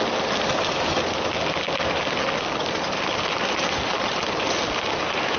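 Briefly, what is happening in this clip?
Bicycle tyres rolling over a loose gravel and stone track: a steady crunching hiss dotted with many small clicks and crackles from the stones.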